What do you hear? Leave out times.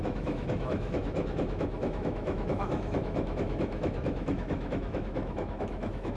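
Small wooden fishing boat's engine running steadily under a continuous hiss of wind and water.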